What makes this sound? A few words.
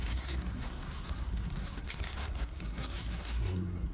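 paper wrapper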